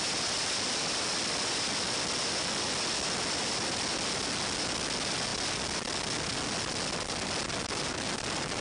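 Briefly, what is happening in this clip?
Loud, steady wind rush over the camera microphone on an open bass boat running at top speed.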